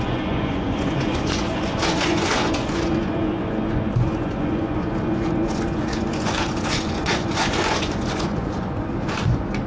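Baseball trading cards being flipped and slid off a stack by gloved hands: clusters of quick papery clicks and swishes, with a couple of sharper knocks, the loudest near the end.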